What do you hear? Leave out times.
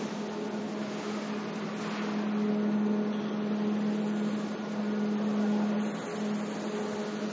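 Clay-preparation machinery in a brick plant running steadily: motor-driven clay-processing machines and belt conveyors carrying clay, with a constant motor hum over a steady mechanical clatter.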